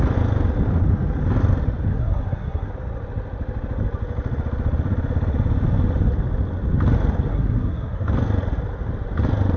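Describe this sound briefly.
Yamaha XTZ 250 Ténéré's single-cylinder engine running as the bike is ridden over rough, rutted dirt, its revs rising and falling. Irregular clattering knocks and thuds come from the bike jolting over the ruts.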